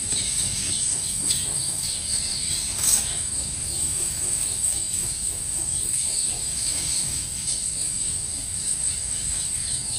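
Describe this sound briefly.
Outdoor ambience: birds chirping over a steady low rumble and a constant high hiss.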